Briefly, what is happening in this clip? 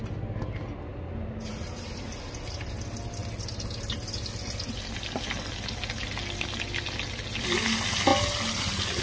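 Fish pieces rubbed with salt and turmeric sizzling as they fry in hot oil in an aluminium kadai.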